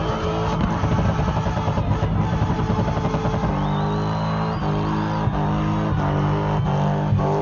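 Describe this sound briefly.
Spinning car's engine held at high revs, the pitch stepping up and down as the throttle is worked, over the noise of the rear tyres spinning and squealing on the tarmac.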